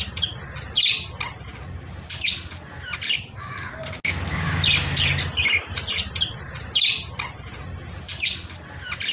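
Small birds chirping in short, sharp high calls, scattered irregularly over a faint low hum.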